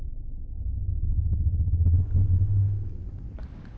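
A loud, low rumble that wavers in strength, muffled at first and opening up into a brighter hiss about two seconds in.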